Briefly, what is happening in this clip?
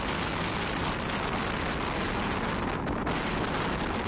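Gale-force storm wind buffeting the microphone in a steady, loud rush, with a rough sea churning and breaking against the shore beneath it.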